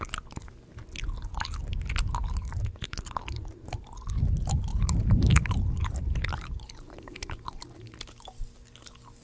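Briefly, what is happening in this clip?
Gum chewed right at the microphone: a steady run of wet, irregular smacking and clicking mouth sounds.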